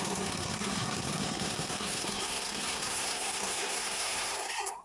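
Impact wrench hammering steadily as it removes the bolt that holds the suspension to the front strut. The trigger is released near the end and it stops with a short sliding pitch as it winds down.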